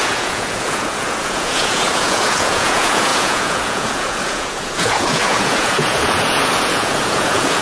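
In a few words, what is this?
ocean waves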